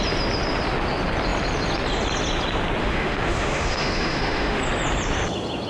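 Small birds chirping and calling in short, repeated high notes over a steady background hiss, recorded through a trail camera's microphone. The hiss thins suddenly about five seconds in, and the whole sound fades out near the end.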